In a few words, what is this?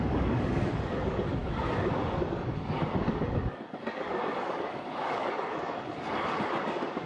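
freight train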